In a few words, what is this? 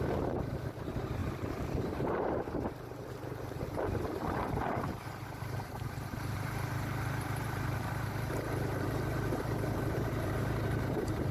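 vehicle engine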